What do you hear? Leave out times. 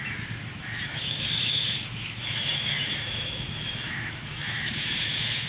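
Crows cawing again and again, over a steady low rumble.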